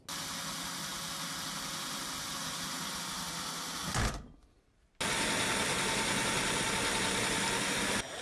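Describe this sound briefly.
Light clicks and knocks as aluminium bars are handled.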